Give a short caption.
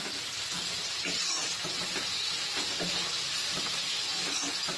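Potatoes and onions frying in oil in a metal wok (kadhai), a steady sizzle, with a metal spoon scraping and clinking against the pan a few times as they are stirred.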